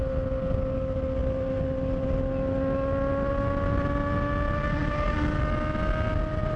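Honda Hornet's inline-four engine with a 4-into-1 straight-pipe exhaust, running at highway speed. The revs climb slowly, then dip briefly near the end, over a steady rumble of wind on the microphone.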